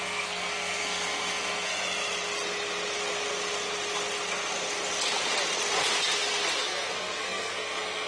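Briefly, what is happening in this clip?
Long-reach demolition excavator's engine running steadily as its arm tears into a brick building.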